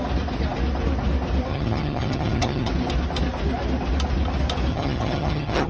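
Knife chopping green chillies on a steel griddle: a few sharp metallic taps at uneven intervals, the loudest near the end, over a steady low rumble.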